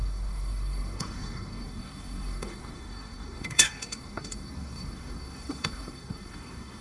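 A large pot of meat on the bone boiling hard on a gas ring, with a steady low rumble underneath. A metal skimmer clinks against the pot as the foam is lifted off: one sharp clink about four seconds in, then a few lighter taps.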